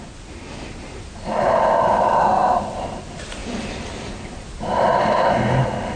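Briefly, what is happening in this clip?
A man breathing deeply and audibly during a seated yoga stretch.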